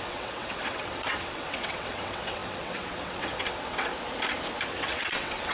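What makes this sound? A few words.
handling noise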